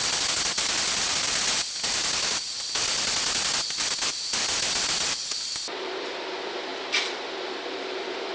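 Compressed-air gravity-feed spray gun hissing as it sprays primer, in passes broken by several short gaps where the trigger is let off, with a faint thin whistle over the hiss. The spraying stops abruptly about two-thirds of the way through, leaving a low steady hum.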